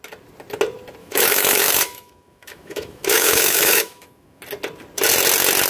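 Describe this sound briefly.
Cordless impact wrench hammering a car wheel's lug nuts tight.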